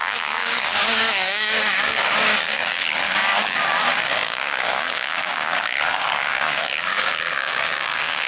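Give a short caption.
Several motocross bikes racing on the track, their engines revving, the pitch rising and falling as they ride through the corners.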